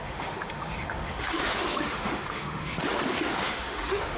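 Water sloshing and splashing in two bursts, the first about one and a half seconds in and the second about three seconds in, as people move across a river through the water.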